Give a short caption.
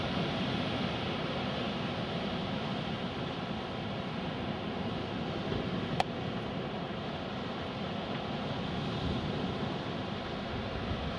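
Steady rush of wind and breaking surf on an open beach ahead of an approaching severe thunderstorm.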